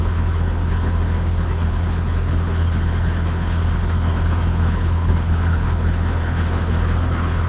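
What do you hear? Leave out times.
Kubota compact tractor's diesel engine running steadily at low speed as the tractor drives slowly closer, growing slightly louder.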